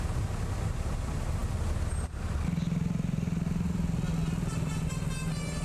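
Heavy road traffic with buses, cars and motorcycles passing close by, engines running. From a little before halfway a nearby vehicle's engine sets up a steady low drone, and in the second half short horn tones toot over it.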